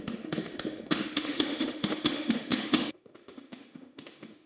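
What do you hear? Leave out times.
Sliced sweet potatoes rattling and knocking against the sides of a lidded glass bowl as it is shaken to coat them in oil and seasoning.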